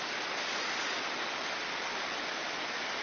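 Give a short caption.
Waterfall pouring down rock into a plunge pool: a steady, even rush of falling water.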